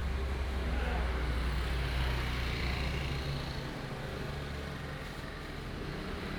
Chenggong St., Emei Township - small village
Small village, Small village market area, traffic sound, Binaural recordings, Sony PCM D100+ Soundman OKM II